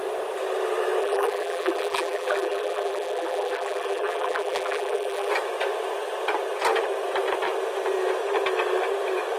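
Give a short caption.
Construction machinery running steadily, with scattered sharp clanks and knocks.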